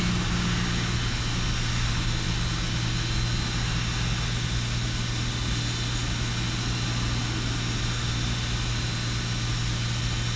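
Steady low hum with a faint hiss, unchanging throughout; a slightly higher hum component fades out about a second in.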